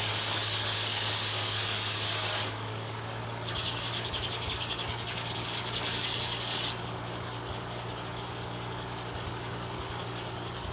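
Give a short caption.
Farmall M tractor's four-cylinder engine running steadily while driving a Belsaw circular sawmill.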